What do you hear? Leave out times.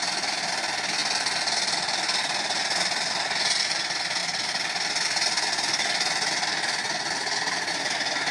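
1907 Avery 18 hp undermounted steam traction engine working under load pulling a plow, its exhaust chuffing in a fast, even beat that grows louder as it comes closer.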